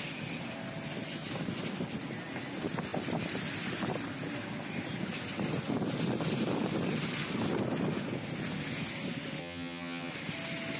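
Wind rushing over the microphone and road noise from a moving car, a steady rough rumble that swells and eases.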